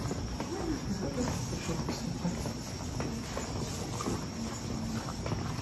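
Insects trilling in a faint, steady, high-pitched chorus on a late-summer evening, with scattered light footsteps on stone paving.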